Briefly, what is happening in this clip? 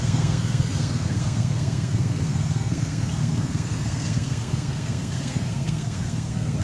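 A steady low motor hum, even throughout, with faint scattered ticks above it.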